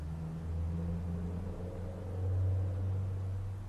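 A low, steady rumble that swells a little past the middle and then eases off.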